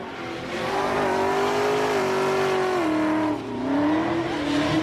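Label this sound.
car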